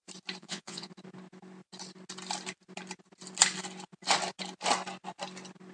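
Foil trading-card pack being torn open and its wrapper peeled back, giving irregular crinkling and crackling, loudest in a run of crackles in the middle.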